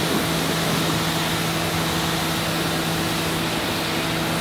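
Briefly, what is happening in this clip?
SunJoe SPX-9009-PRO electric pressure washer rinsing a car: a loud hiss of the water jet striking the bodywork over the steady hum of the motor and pump.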